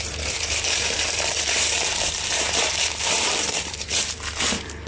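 Thin plastic packaging crinkling and rustling in the hands as a pack of small zip-lock plastic bags is handled and unwrapped, thinning out to a few light crackles near the end.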